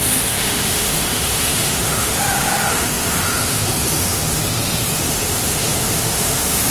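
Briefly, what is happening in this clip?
Aerosol spray can hissing steadily through a thin straw as lubricant is sprayed onto a motorcycle drive chain.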